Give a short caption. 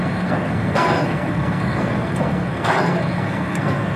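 Diesel pile hammer driving a pile.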